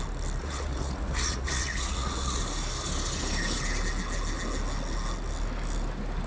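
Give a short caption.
Steady engine rumble from the boat's motor running, mixed with wind and water noise.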